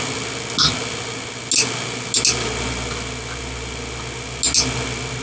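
Computer mouse clicking: scattered short, sharp clicks, several in quick pairs, with pauses between.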